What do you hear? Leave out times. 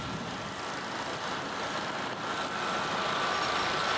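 Engines of weed-cutting boats running steadily at working load, with water churning and splashing around the hulls.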